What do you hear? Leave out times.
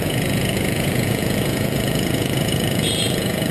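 Motor scooter riding in dense motorbike and car traffic: a steady rumble of engines and road noise, heard from the moving scooter.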